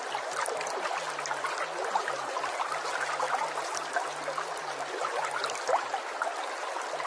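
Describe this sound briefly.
Steady running water of a stream, with many small irregular splashes.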